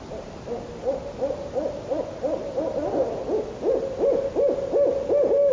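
Owl call: a run of short hoots, about three a second at first, coming faster and louder toward the end. Faint throughout.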